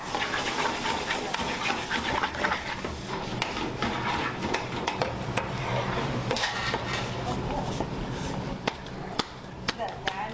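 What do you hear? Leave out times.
Vegetables sizzling in an aluminium sauté pan on a gas burner while being stirred, with frequent sharp clinks and scrapes of metal utensils against the pans.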